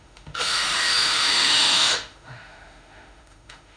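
Cordless drill-driver driving a screw through plywood into an MDF board: a steady motor whine lasting about a second and a half, starting about half a second in, then stopping.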